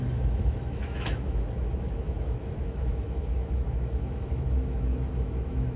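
Steady low rumble and faint hum heard inside an airport control tower cab, with one brief faint click about a second in.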